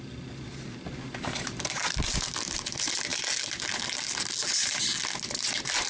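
Wrapper of an Upper Deck Series Two hockey card pack crinkling and tearing as it is ripped open by hand, starting about one and a half seconds in.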